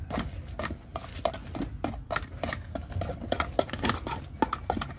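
Hard plastic toys clicking and clattering irregularly as a small child picks through and handles them.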